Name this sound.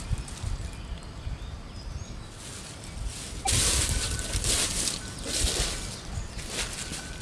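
footsteps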